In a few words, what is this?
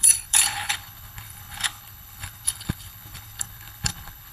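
fuel injector clips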